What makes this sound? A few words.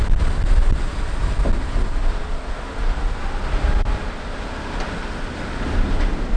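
wheel loader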